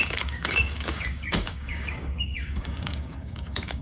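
Birds chirping in short calls in the background, while clear plastic sticker sleeves are handled close by with sharp crinkles and clicks, the loudest click about one and a half seconds in and another near the end.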